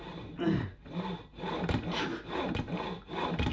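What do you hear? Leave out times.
Knee carriage of a Body Plank ab exerciser sliding up and down its curved metal rail in repeated strokes, a rasping, rubbing sound.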